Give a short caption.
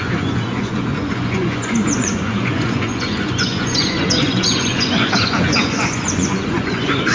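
Songbirds singing in the surrounding trees: short, high, downward-sweeping chirps repeated again and again over a steady open-air background.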